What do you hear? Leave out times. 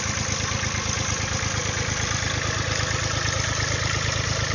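Volvo Penta D1-20F three-cylinder marine diesel idling steadily with an even, rapid beat.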